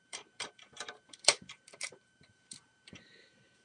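Plastic Lego mech parts clicking and tapping as the model is handled: about seven light, irregular clicks, the sharpest about one and a half seconds in, with a faint rustle near the end.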